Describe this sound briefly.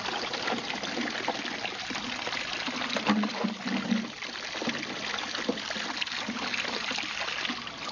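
Shallow creek water trickling and splashing steadily around a plastic barrel set in the stream as a ram pump intake.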